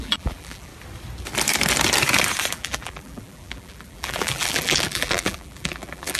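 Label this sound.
plastic wrapping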